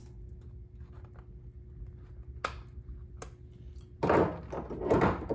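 Metal spiral binding coil being pulled and worked out of a notebook's punched holes: two light clicks, then loud scraping and rattling of the wire against the paper from about four seconds in.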